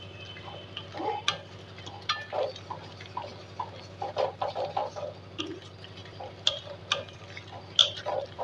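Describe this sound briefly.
Thick pumpkin-and-jaggery chutney simmering in a kadai: soft, irregular pops and plops as bubbles burst through the sauce, over a low steady hum.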